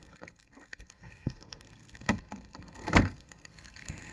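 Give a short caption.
Crinkling and rustling of a foil bubble-wrap cooler liner and a plastic ice pack being handled, with scattered clicks and knocks.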